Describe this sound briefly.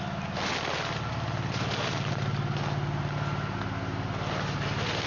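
A knife stirs and scrapes chopped greens in a black cooking pot, giving a few short rasps.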